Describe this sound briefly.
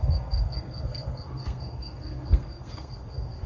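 Insects chirping.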